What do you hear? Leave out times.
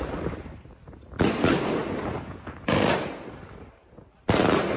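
Surex Damage Control 36-shot fan-shaped firework cake firing.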